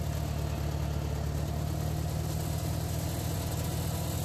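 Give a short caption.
1967 International Harvester 424 tractor engine running steadily while the tractor pushes logs with its rear-mounted blade.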